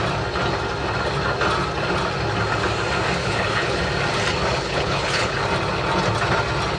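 Bench drill press motor running steadily while centre holes are drilled through thin 3 mm birch plywood strips held in a jig, with a few light clicks as the strips are handled.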